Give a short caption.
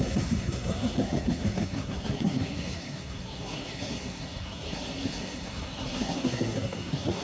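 Container flat wagons of a long freight train rolling past, their wheels clacking in a steady rapid rhythm over the rails.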